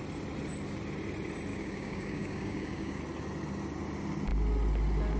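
City transit bus engines running as buses move through a bus terminal, one passing close by. About four and a half seconds in, a deep low rumble comes in and the sound grows louder.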